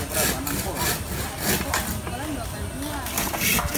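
Hand saw cutting through bamboo, in repeated strokes about two or three a second.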